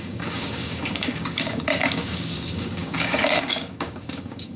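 Toasted pecan pieces poured from a dish into a plastic food processor bowl, clicking and rattling as they land, with a few louder clicks, the loudest about three and a half seconds in.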